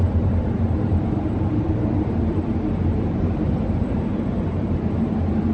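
Steady, unchanging drone of air blowers keeping a walk-in inflatable plastic installation inflated: a constant low motor hum under a rushing-air noise.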